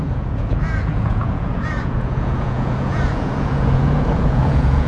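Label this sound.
bird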